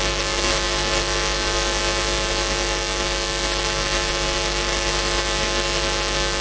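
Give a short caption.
Steady electrical mains hum with a static hiss over it, a stack of even tones that does not change.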